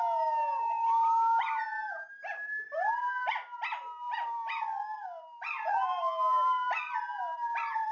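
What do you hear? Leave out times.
A wailing siren sweeping slowly up and down in pitch.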